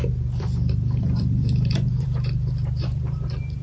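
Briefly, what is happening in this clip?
Close-miked chewing of boiled goat-head meat, with wet mouth noises and occasional crunches and bites in separate short bursts.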